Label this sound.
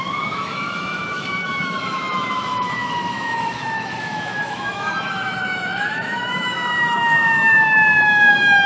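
siren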